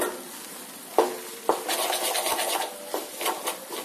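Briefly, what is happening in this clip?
Perforated steel spatula scraping and clinking against a metal kadai as a thick tomato-and-spice pickle mixture is stirred in hot oil.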